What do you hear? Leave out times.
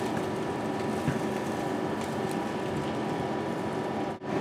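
Whole squid in ginger miso marinade sizzling as it fries in a pan, over a steady mechanical hum with a few held tones.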